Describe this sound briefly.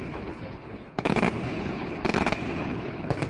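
A professional aerial fireworks display: shells going off in rapid succession, many sharp bangs over a continuous rumble and crackle of bursts.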